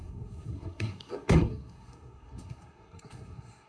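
Rear loading door of a Ford Transit Custom van slammed shut, a single loud sharp bang about one and a half seconds in, with a few faint clicks after it.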